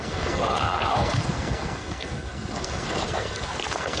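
Wind buffeting the microphone in a low, uneven rumble, with a brief rising-then-falling call about a second in.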